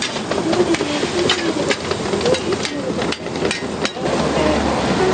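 Metal cooking utensils knocking and scraping on a hot griddle at irregular intervals, several clinks a second, over a steady sizzle of food frying.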